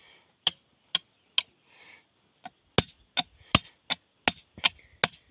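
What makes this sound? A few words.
hammer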